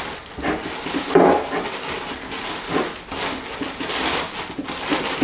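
Clear plastic packaging bag crinkling and rustling as it is worked off a liquid cooler's pump and tubing, with a sharp tap about a second in.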